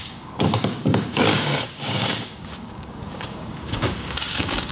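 Cordless drill fastening a bolt-on climbing hold to the wall: a few sharp clicks, then the drill runs in two short bursts about a second and a half and two seconds in.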